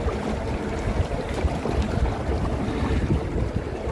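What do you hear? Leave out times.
Flowing river water rushing and rippling steadily close by, with a low wind rumble on the microphone.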